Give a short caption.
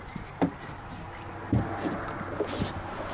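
Water sloshing and small splashes beside a boat as a hooked bass is brought to the surface, with a few short knocks on the boat.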